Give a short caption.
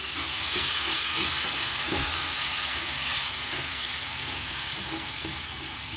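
Ground tomato puree sizzling as it hits hot oil, fried onions and ginger-garlic paste in a kadhai.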